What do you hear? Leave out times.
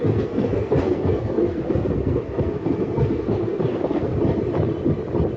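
Train ride heard from on board an LHB passenger coach: steady wheel-on-rail rumble with fast clickety-clack as the train picks up speed out of a station.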